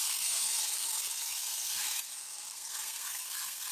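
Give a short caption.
Pork steaks sizzling in hot oil in a nonstick frying pan. After a few sharp clicks.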